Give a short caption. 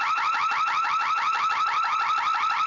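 Amseco SSX-52B security alarm siren sounding a loud, steady, fast warble without a break.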